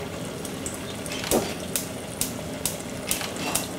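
A pot of bean and vegetable soup simmering faintly under a glass lid, with a dozen or so small scattered pops and clicks in the second half.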